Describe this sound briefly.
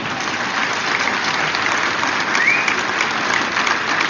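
Audience applauding.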